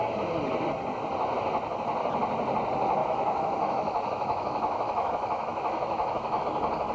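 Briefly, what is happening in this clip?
Model steam locomotive hauling a train of hopper cars, wheels rolling on the track with a steady running noise.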